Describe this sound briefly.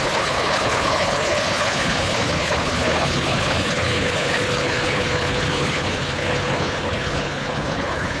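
Scania V8 diesel truck engine running on the road under steady road and wind noise.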